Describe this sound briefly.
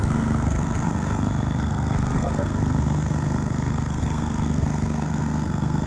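Small engine of a stripped-down riding lawn mower running steadily at a constant speed.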